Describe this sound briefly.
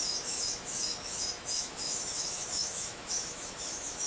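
Insects chirring.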